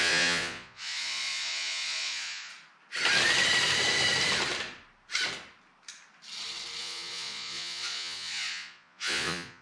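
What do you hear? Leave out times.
Electric motors and gear trains of a LEGO Technic tracked RC straddle carrier whirring as it drives, with a high whine that wavers in pitch.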